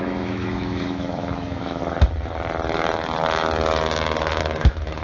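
Piston engines of vintage biplanes and a triplane droning as they fly low over the airfield, the pitch rising and then falling as one passes close. Two sharp bangs of ground pyrotechnics cut through, about two and a half seconds apart, the second the louder.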